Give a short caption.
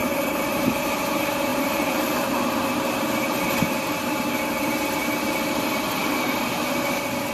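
Semi-automatic Z-fold hand towel paper band saw cutting machine running with a steady hum of several tones.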